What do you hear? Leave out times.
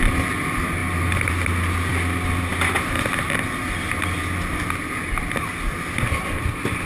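Gondola cabin moving through the lift station.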